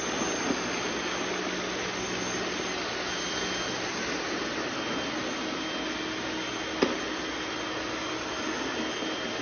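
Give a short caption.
Robot vacuums running on a concrete floor, a steady whir of suction fans and brushes with a faint high whine. A few sharp knocks.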